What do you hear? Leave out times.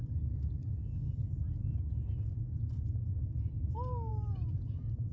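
Steady low rumble of a car's road and engine noise, heard from inside the cabin while it drives, with a few short voice-like sounds over it.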